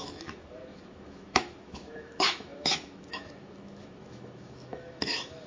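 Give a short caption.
A metal spoon clinking and scraping against a skillet in irregular strokes as cooked ground turkey and salsa are stirred together.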